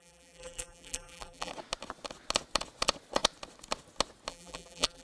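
Small metal guitar hardware being worked with a small screwdriver: a fast, irregular run of sharp light clicks and ticks, about four a second, starting about half a second in.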